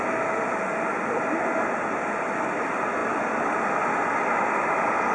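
Boeing 777 jet engines running at engine start: a steady rush with a faint whine that fades about a second in.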